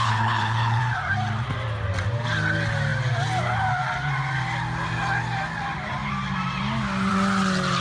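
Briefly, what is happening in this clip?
Drift cars at full throttle: engines revving hard and swinging up and down through the revs while the tyres screech and smoke in long slides.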